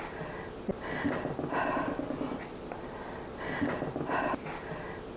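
Chef's knife cutting through cooked chicken breast and striking a plastic cutting board, two sharp clicks about four seconds apart. Slow breathing is heard between the cuts.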